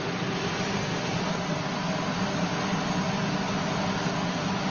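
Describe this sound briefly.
MIDAS 300 dry separation table running with a steady mechanical drone and hiss as its deck works copper cable granules.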